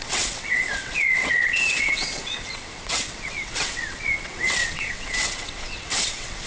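Scythe blade swishing through grass in repeated strokes, roughly one a second. Bird chirps run alongside during the first half.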